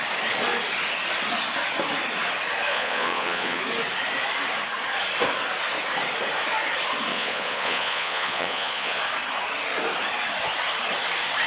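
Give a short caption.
Several small electric RC cars racing on a concrete floor: a steady high-pitched motor whine that rises and falls with the throttle, with occasional knocks as the cars hit ramps, barriers or each other.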